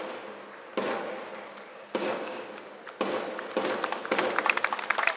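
Single drum beats about once a second, each echoing on before the next, coming faster after about four seconds. Applause breaks out at the very end.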